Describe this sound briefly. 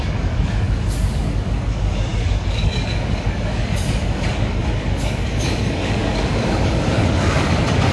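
Freight train of bogie tank wagons rolling past over a level crossing: a steady, loud rumble of wheels on rail with rapid repeated clicks as the wheels cross the rail joints.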